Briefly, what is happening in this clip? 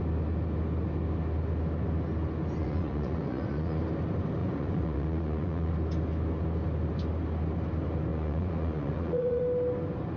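Steady cabin drone of an Airbus A319 in flight, its IAE V2522-A5 turbofan running with a low rumble and several steady tones, heard against the cabin window beside the engine.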